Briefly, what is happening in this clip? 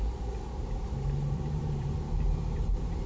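Cabin noise of a 2022 Chevrolet Captiva driving in traffic: steady engine and tyre rumble.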